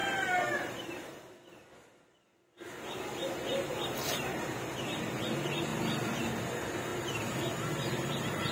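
Birds calling and chirping over steady background noise. The sound fades away about two seconds in and cuts back in abruptly, followed by a run of quick, high chirps.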